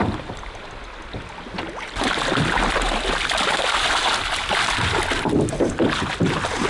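A steelhead thrashing and splashing in a landing net at the water's surface, starting about two seconds in, with a few sharp knocks near the end.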